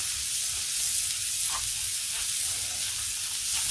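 A ball of ground beef sizzling on a hot, oiled Blackstone flat-top griddle: a steady hiss with a few faint crackles.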